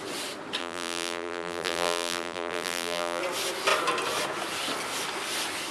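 Stiff brooms sweeping asphalt, several at once: a run of repeated scratchy scraping strokes.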